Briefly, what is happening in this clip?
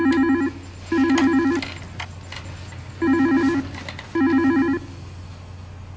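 Incoming video-call ringtone on a computer, ringing in three double rings: two short warbling rings, a pause, and again.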